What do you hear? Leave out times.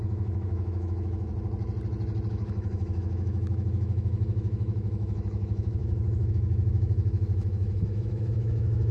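Two EMD SD38 diesel locomotives hauling a loaded ballast train, heard from a distance as a steady low engine drone with a humming tone that slowly grows louder as they approach. A few faint, sharp high ticks come through now and then.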